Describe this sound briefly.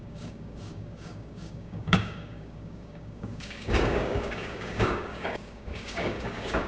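Hands-on work noise over a steady low hum.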